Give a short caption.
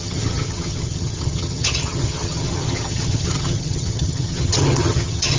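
Picanha steaks sizzling on a grate over an open almond-wood fire, a steady hiss with frequent sharp crackles and pops.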